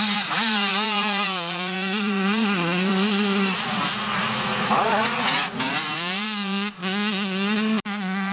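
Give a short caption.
Motocross dirt bike engines revving hard, the pitch climbing and falling as the riders open and close the throttle over jumps and through corners.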